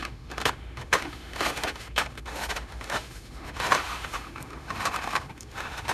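Hot Wheels cars in plastic blister packs on card backs being pushed aside and flipped through on store display pegs: an irregular string of short plastic clacks and crinkles.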